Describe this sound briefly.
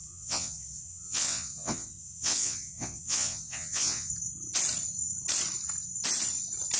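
Night insects chirring steadily.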